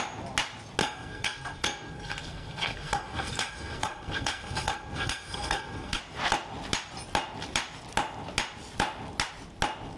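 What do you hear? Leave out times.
Hand hammer forging a red-hot leaf-spring steel blade on a steel post anvil.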